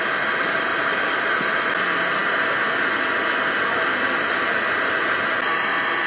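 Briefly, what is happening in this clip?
Steady, even outdoor hiss with no distinct event.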